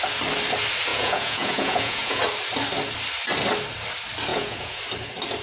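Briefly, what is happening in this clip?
Chopped tomatoes sizzling in hot oil and masala in a metal kadhai, stirred briskly with a metal spoon that scrapes and clicks against the pan. The sizzle eases off a little in the later part.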